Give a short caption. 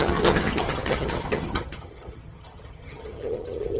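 Domestic pigeons cooing, several calls overlapping without a break.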